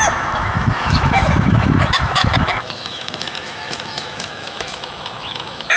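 Rooster crowing: the tail of one crow fades right at the start, and a loud new crow begins about five and a half seconds in. In between there is a low rumble for a couple of seconds with a few sharp clicks.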